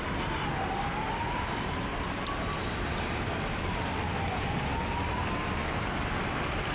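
A wailing siren whose tone falls and rises slowly in pitch, one cycle about every three and a half seconds, over a steady low rumble.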